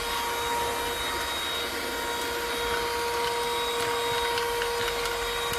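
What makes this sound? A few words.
vacuum cleaner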